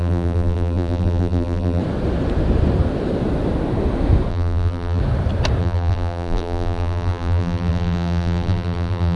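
Strong wind buffeting the microphone, with breaking surf behind. A sharp click a little past halfway and a fainter one about a second later.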